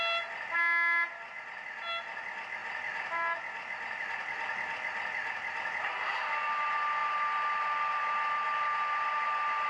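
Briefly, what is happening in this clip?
Sound-decoder playback from an H0 model of a MaK DE 2700 diesel locomotive, heard through the model's small speaker.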